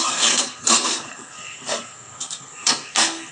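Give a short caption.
Metal spatula clanking and scraping against a steel kadai while stir-fried noodles are tossed.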